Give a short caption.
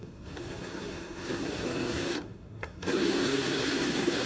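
Cordless drill with a twist bit boring through a carbon-fibre door skin.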